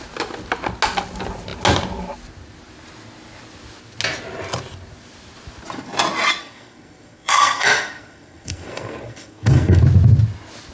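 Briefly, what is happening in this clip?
Kitchen handling sounds: a string of separate clicks, knocks and clinks as cabinet doors and dishes are handled.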